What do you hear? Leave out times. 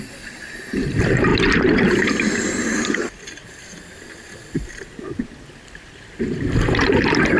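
Scuba diver breathing through a regulator.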